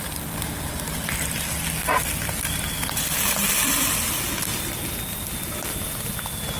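Chicken wings sizzling on skewers over a charcoal grill, with three sharp pops of fat or charcoal, the loudest about three seconds in, over a steady low hum.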